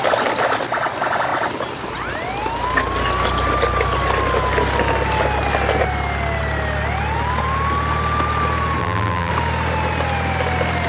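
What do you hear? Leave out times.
A siren wailing over a steady low engine drone.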